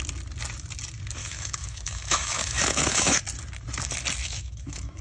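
Plastic shrink wrap being torn and crinkled off a Blu-ray case, with a louder stretch of crinkling from about two to three seconds in.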